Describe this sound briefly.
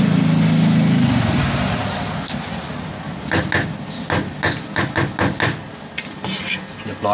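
Cleaver chopping kaffir lime leaves finely on a thick wooden chopping block. Light taps through most of it.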